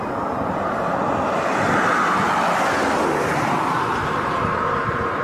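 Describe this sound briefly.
Canadian Pacific train passing close by.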